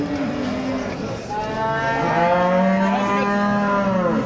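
Young cattle mooing: a short low moo at the start, then a long drawn-out moo from about one and a half seconds in that falls in pitch as it ends.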